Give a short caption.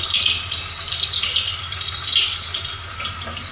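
Bitter gourds sizzling in hot oil in a kadhai: a steady hiss with small crackles and pops.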